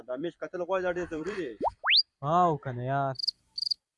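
Men's voices, a quick steep upward whistle-like glide about two seconds in, then two short bursts of high cricket chirping near the end.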